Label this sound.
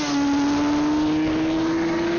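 motorcycle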